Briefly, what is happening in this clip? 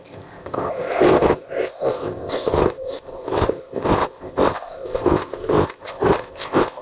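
Ice crunching between the teeth as pieces are bitten off a frozen block and chewed: repeated sharp crunches with short pauses between bites.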